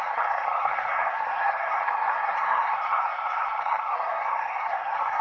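DCC sound decoder in a Bachmann OO gauge Class 158 Sprinter DMU model, playing its diesel engine sound through the model's small speaker: a steady hum with no deep bass and a few faint ticks.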